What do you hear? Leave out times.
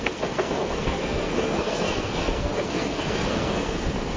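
Freight train of covered hopper cars rolling past close by, steel wheels clattering and clicking on the rail over a steady loud rumble.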